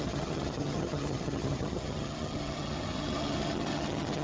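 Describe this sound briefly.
Yanmar 3TNV70 three-cylinder diesel running.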